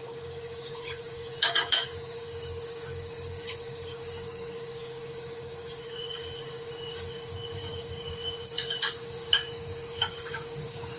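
Chunks of raw jackfruit and potato dropped by hand into a kadai of hot water, giving scattered soft splashes and knocks, the loudest about one and a half seconds in, over a steady hum.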